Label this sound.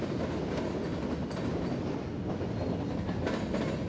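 freight train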